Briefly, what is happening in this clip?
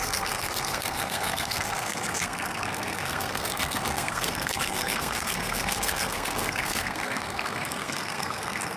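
A small piece of deer bone being rubbed and ground against a flat stone.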